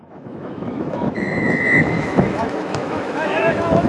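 Rugby match sound fading in: spectators' voices and wind on the microphone, a referee's whistle blown once for about half a second, then spectators shouting near the end.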